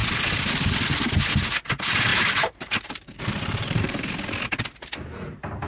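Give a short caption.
Hand sanding the worn wooden edge of an old dresser top with folded sandpaper.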